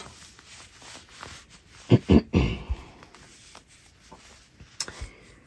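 Handling noise from a crocheted yarn sweater being turned inside out by hand: faint rustling of the fabric, two dull bumps a little after one and a half seconds in, and a sharp click about four and a half seconds in.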